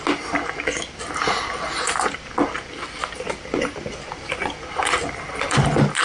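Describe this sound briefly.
Close-up eating sounds of a man chewing hand-fed mouthfuls of rice and glazed grilled chicken: irregular sharp clicks and smacks of the mouth.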